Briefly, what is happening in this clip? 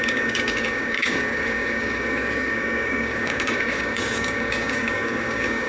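Steady electrical hum with a few faint high tones from a running handheld RF skin-tightening wand.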